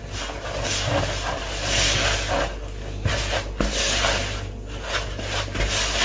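Spatula stirring flour into a stiff butter-and-sugar cookie dough in a plastic mixing bowl: soft, irregular scraping and rubbing that comes and goes with the strokes.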